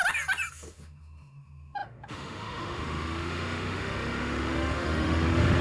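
A man's loud burst of laughter, rapid "ha-ha" pulses that cut off about half a second in. After a short lull, a motorcycle riding along with road and wind rush, its engine note rising steadily as it speeds up.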